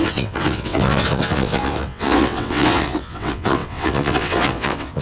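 Scrap items on a trailer bed being shoved and tossed to one side, with a metal clothes dryer pushed across the bed: a continuous run of irregular metal clatter, knocks and scraping.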